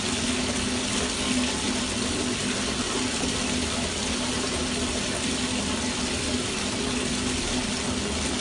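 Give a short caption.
Bathtub tap running full into a tub of bubble bath, a steady rush of water pouring into the foam, with a steady hum under it.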